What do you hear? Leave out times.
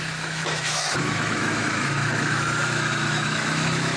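ATV (four-wheeler) engine running as the machine pushes snow with a front plow blade. Its hum rises and falls a little in pitch as the rider changes speed.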